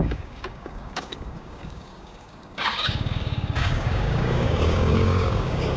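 A Revolt Volta RS7 scooter's 125cc GY6 single-cylinder engine starts suddenly about two and a half seconds in, after a brief noise near the start, then runs with a steady low beat as the scooter pulls away. The rider reckons the fuel feed is unsteady and that the carburettor float probably needs replacing.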